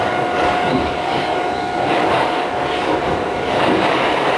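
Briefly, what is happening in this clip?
Westinghouse-equipped R68 subway car heard from inside.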